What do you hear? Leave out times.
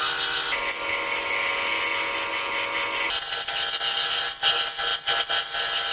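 Wood lathe running while a hand-held gouge cuts a spinning wood spindle: a steady hiss of cutting over the lathe's hum. The sound shifts abruptly several times and turns more uneven and scratchy.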